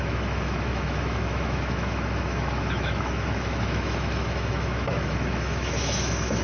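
Beaten egg frying in hot oil in a nonstick pan, a steady sizzle, with one sharp knock about four and a half seconds in.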